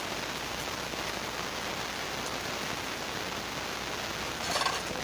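A steady, even hiss with a rain-like quality. About four and a half seconds in there is one short scraping sound.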